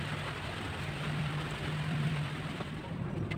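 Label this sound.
background noise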